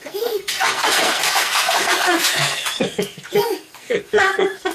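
Toddlers laughing, squealing and babbling in the bathtub, with splashing of bath water.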